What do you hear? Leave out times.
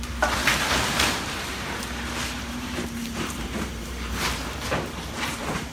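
A steady engine hum over a deep rumble, with footsteps on wet pavement at a walking pace.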